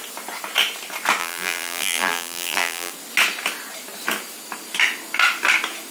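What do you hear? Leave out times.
Plastic Lego-style building bricks clicking and knocking as they are handled and pressed together, about a dozen short sharp clicks at irregular intervals.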